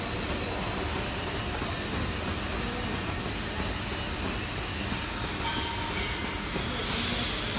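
Steady mechanical din of running machinery, with a brighter hiss rising near the end.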